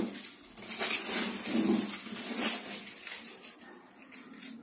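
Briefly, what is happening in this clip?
Scissors cutting through a corrugated cardboard box and its packing tape, with the cardboard scraping and rustling under the blades and hands.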